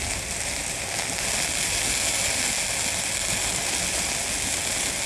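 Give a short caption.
Chicken pieces sautéing in a small amount of hot oil in a stainless steel pan, sizzling evenly and steadily, with a few faint ticks.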